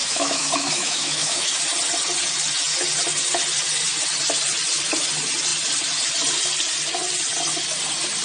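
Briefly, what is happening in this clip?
Water running steadily from a sink tap and splashing over a small puppy held in cupped hands beneath it.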